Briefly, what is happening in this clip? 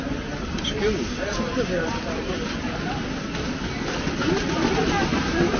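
Busy pedestrian street ambience.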